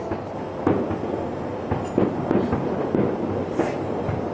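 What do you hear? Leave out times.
Distant aerial fireworks bursting during a finale.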